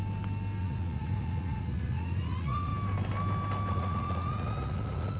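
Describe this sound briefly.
RC model Pilatus PC-6 Porter's motor and propeller throttling up for the takeoff roll.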